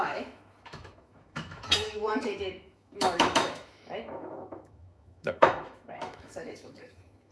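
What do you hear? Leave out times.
A stick blender's metal shaft knocking and scraping against a tall glass jug of thick tahini sauce. It gives a run of separate clinks and knocks with short ringing.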